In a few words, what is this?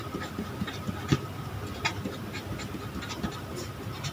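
pen writing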